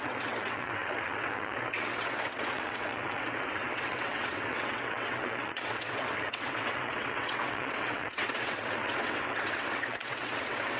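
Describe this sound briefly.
Hail falling with rain: a steady, dense patter on paving and surfaces, with many sharper ticks from single hailstones striking.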